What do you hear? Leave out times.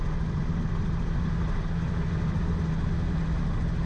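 Rotax 582 two-stroke twin engine of a gyroplane on floats, running at a steady pitch as the aircraft taxis on the water. Over it is a constant rushing noise.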